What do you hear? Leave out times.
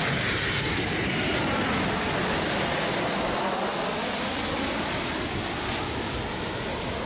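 Boeing 737-800's CFM56-7B turbofan engines on landing approach, passing low overhead.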